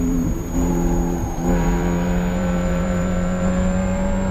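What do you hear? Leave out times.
Spec Miata's four-cylinder engine heard from inside the cabin at sustained high revs on track.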